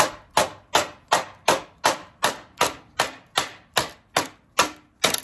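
Work Tuff Nomad field knife chopping into an old wooden 2x4, a sharp chop about three times a second, ending in a quick flurry of knocks near the end.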